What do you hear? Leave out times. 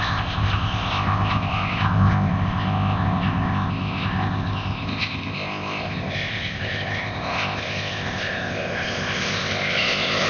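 Fokker Dr.I triplane replica's propeller engine running steadily in flight.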